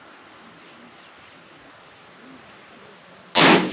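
A single loud .300 PRC magnum rifle shot fired from a bench rest, a sharp crack about three and a half seconds in that dies away over half a second, followed a moment later by a fainter second report.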